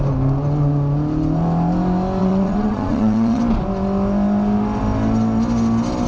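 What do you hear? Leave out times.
Renault Clio F2000 rally car's four-cylinder engine at full stage pace, its note climbing and falling again and again as the car accelerates, changes gear and slows for corners.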